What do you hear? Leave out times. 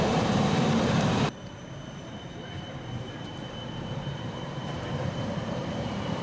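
Siemens Combino low-floor trams running along their tracks.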